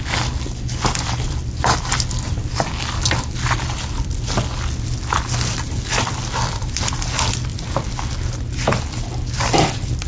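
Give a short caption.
Ground meat being worked by hand in a stainless steel bowl.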